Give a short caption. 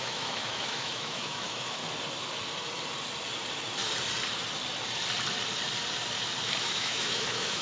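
Tap water running steadily into a stainless steel sink over noodles being rinsed by hand.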